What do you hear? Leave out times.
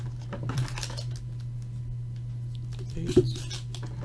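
Foil trading-card pack wrappers crinkling in irregular bursts as the packs are handled, drawn out of a cardboard box and written on with a marker. A steady low hum sits underneath.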